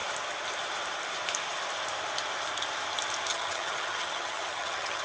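Gentle rain falling steadily: an even hiss dotted with many small, sharp raindrop ticks.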